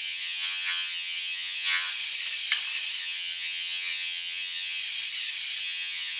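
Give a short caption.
LEGO Technic bucket wheel excavator running on its Power Functions XL motor: a steady high whir from the motor and plastic gears, with scattered sharp clicks as the bucket wheel scoops wood pellets and the conveyor carries them.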